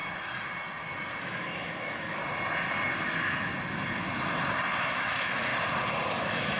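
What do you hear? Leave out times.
Twin jet engines of an Airbus A320-family airliner running loud as it rolls past on the runway, a steady roar with a whine that swells.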